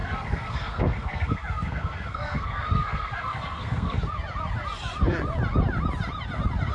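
Several emergency-vehicle sirens yelping at once, their rapid rising-and-falling tones overlapping, over a low rumbling noise with scattered knocks.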